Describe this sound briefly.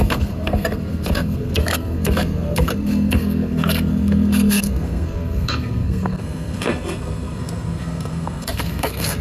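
A metal spatula clanking and scraping against a wok during stir-frying.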